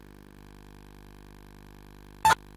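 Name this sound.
electrical hum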